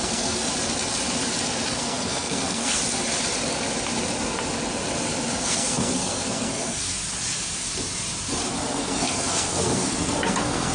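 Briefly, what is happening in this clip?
Food frying in a wok over a gas burner, with the burner's steady rush underneath.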